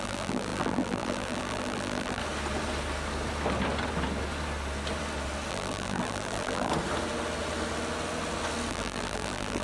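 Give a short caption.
Heavy diesel engine of a Zoomlion excavator running under load, its low note shifting a few times, with scattered crunching and scraping of stone and dirt as the machine works.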